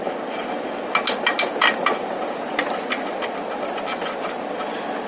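Light clicks and scrapes of hard plastic and a hand tool as a CRT's deflection yoke and its plastic retaining pieces are pried at on the tube neck, with a quick run of several sharp clicks about one to two seconds in.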